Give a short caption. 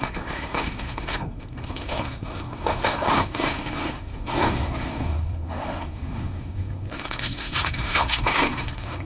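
Trading-card packaging crinkling and tearing.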